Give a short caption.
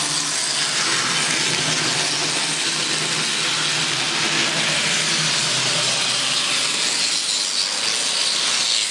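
Model trains running on the layout's track: a steady rolling hiss with a low hum beneath.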